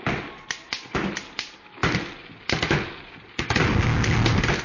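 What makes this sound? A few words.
soundtrack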